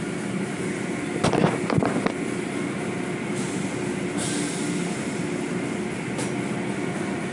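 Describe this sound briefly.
Automatic tunnel car wash running.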